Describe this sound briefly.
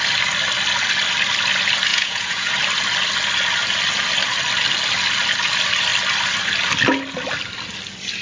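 Kitchen faucet running in a steady stream into a stainless steel sink as frosted king crab legs are rinsed under it, with a few short knocks of shell and hands against the sink.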